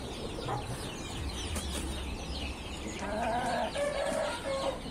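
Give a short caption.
Backyard hens and young pullets clucking faintly.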